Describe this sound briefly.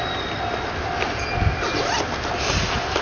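Diesel locomotive hauling a rake of passenger coaches as it rolls slowly into the station: a steady engine rumble with wheel and rail noise.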